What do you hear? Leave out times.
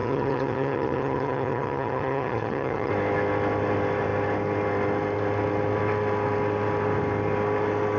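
Small outboard motor on an open boat running.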